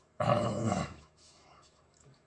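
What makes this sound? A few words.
man's voice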